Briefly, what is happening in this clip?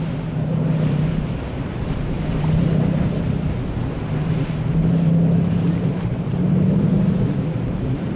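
Flybridge motor yacht under way, its engines giving a steady low drone over the rush of its bow wave and wake.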